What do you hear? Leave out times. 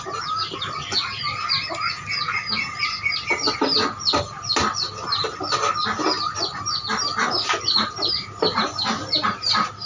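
Sheet-metal amplifier cover clanking and scraping as it is handled and fitted back onto the chassis.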